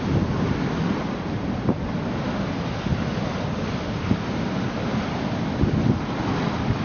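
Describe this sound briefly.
Storm waves breaking against a harbour pier wall in a gale, a continuous surf noise with strong wind gusting and buffeting the microphone in irregular bumps.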